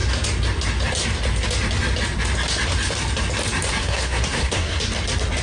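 Small dog panting quickly and evenly, worn out from the heat.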